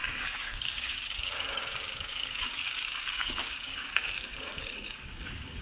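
Mountain bike being ridden: tyres rolling steadily along the path, with a few sharp clicks from the bike.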